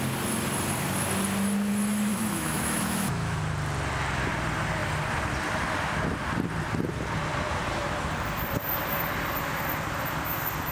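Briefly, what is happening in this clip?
Steady road traffic noise from a busy road, with vehicles passing.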